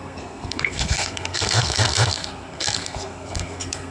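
Handling noise while a passage is looked up: a few sharp clicks and, about a second in, a short crinkly rustle lasting about a second and a half.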